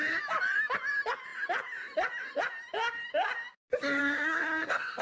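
Laughter: a run of short rising "ha" sounds, two or three a second, breaking off briefly about three and a half seconds in before more laughing.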